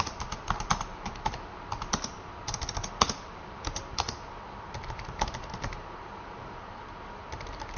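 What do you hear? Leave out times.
Typing on a laptop keyboard: irregular runs of quick key clicks with brief pauses between them.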